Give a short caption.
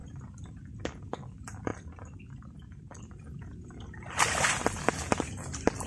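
Water sloshing and swirling around a person wading chest-deep, with many scattered drips and small taps throughout.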